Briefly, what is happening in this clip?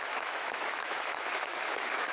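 Theatre audience applauding.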